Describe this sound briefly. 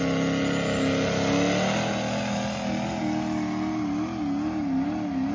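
Diesel pickup truck engine at full throttle, pulling a weight-transfer sled.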